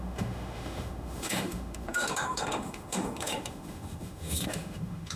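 Hands working parts at an aluminium shovelhead cylinder head: a handful of short metal scrapes, rubs and clinks at irregular spacing over a low shop hum.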